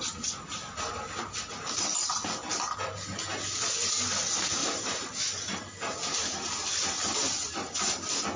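Thin plastic bag crinkling and lumps of wood charcoal clinking and rattling as they are dropped in by hand and the bag is set on a scale: a run of irregular rustles and clicks.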